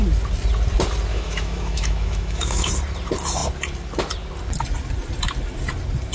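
People chewing crisp raw green mango slices: irregular crunches and crackles as the firm fruit is bitten and chewed, with a louder crunch about two and a half seconds in.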